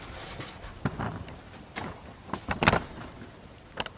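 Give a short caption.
Irregular light clicks and knocks of handling noise from a handheld phone camera.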